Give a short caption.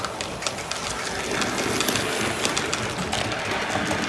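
Model railway train running past on the track: steady rolling rumble with rapid wheel clicks over the rail joints.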